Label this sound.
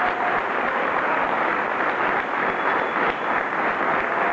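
applause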